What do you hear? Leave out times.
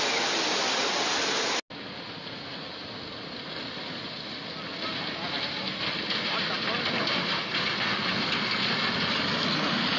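Rushing roar of a muddy flash flood carrying debris.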